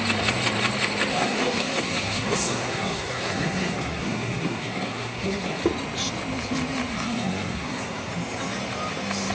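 Whine of the RC ornithopter's small electric motor and wing-flapping gear drive as it flies. The pitch shifts up and down in steps.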